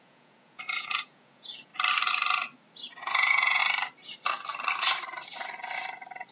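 Puma (cougar) vocalizing: a series of about five short, pitched calls with brief pauses between them, the loudest a little past the middle.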